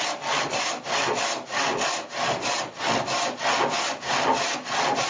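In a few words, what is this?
hand saw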